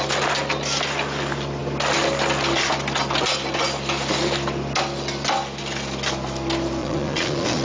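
Mini excavator's diesel engine running steadily, overlaid by hand shovels and rakes scraping and crunching on gravelly ground in quick, irregular strokes.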